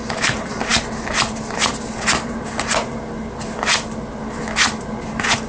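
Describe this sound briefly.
Magic: The Gathering trading cards being flicked through one at a time in the hand.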